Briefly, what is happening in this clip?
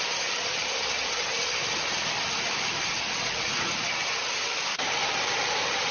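Large horizontal band sawmill running, its band blade cutting lengthwise through a big log with a steady hiss of blade in wood over the hum of the electric drive.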